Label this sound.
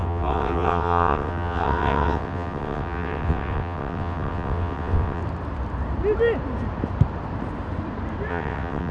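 players shouting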